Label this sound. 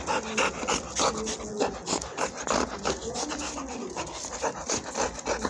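dog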